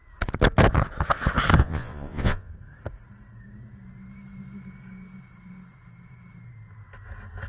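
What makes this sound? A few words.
wind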